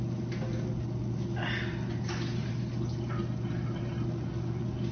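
Pot of water at a rolling boil on an electric stove, bubbling steadily over a constant low hum.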